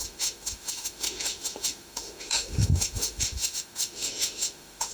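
Paintbrush loaded with white paint being tapped and flicked against a small paint pot to spatter droplets onto paper: a quick series of light ticks, about four a second, with a soft thump about three seconds in.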